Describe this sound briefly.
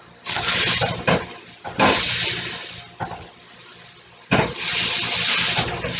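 Water running from a tap in several bursts, turned on and off.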